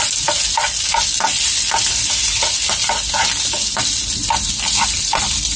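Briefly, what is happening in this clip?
Scrambled eggs and sausage sizzling in a skillet over a wood fire.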